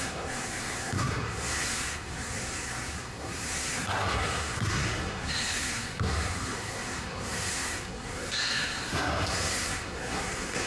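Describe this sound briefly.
Basketballs bouncing on a hardwood gym floor: about seven hard bounces at irregular gaps, each echoing in the large hall.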